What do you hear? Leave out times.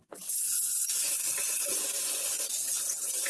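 Kitchen tap running full into a stainless steel sink, water splashing over anchovies in a colander as they are rinsed by hand.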